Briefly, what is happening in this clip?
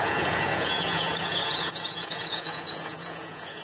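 A couple of metal knocks as castings are handled.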